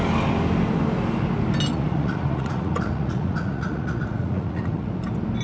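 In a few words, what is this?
scooter engine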